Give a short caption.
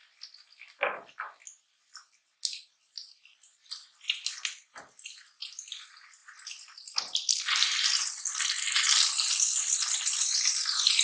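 Pork tocino sizzling in hot oil in a frying pan.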